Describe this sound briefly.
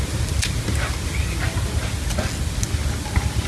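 Scissors snipping and scraping at the tough, woody stem base of a fresh red reishi mushroom: scattered faint clicks and crunches.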